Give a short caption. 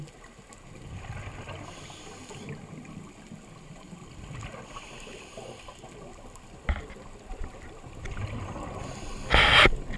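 Scuba diver breathing through a regulator underwater.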